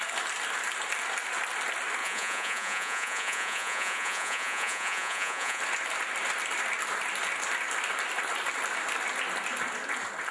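Audience applauding: steady, dense clapping from a seated crowd that starts at once and dies away near the end.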